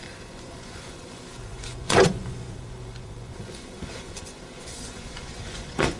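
Two sharp thumps about four seconds apart, the first much louder, over quiet room tone.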